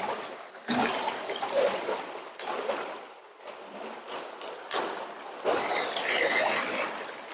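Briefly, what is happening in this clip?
Water splashing and trickling in about half a dozen short bursts, each starting suddenly and fading.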